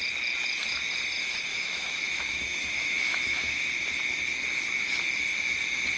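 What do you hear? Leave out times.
Steady night chorus of insects and frogs: a continuous high trill.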